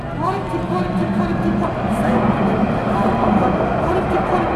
Radio Primitive est une structure socio-culturelle à vocation radiophonique né en 1981 (auparavant, elle émettait illégalement sous le nom de "Radio Manivesle"). C’est une radio qui se fait l’écho quotidiennement de la vie sociale et culturelle locale (et régionale) dont elle relaie les informations.
Reims, France, 4 July 2017, 12:00